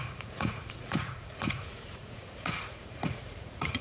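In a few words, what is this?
wood chopping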